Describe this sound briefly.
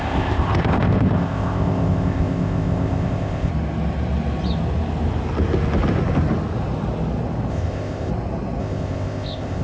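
Steady low traffic rumble with three vehicles passing one after another, each swelling up and fading away.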